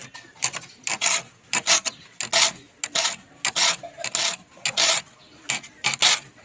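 A thin steel hand file rasping across the teeth of a steel handsaw blade in short, quick strokes, about two a second: the saw teeth being sharpened one by one.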